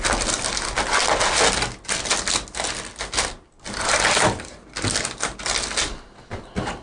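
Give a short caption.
Foil wrappers of Donruss basketball card packs crinkling as the packs are pulled from a cardboard hobby box and stacked, with irregular light clicks and taps of cardboard and packs being handled.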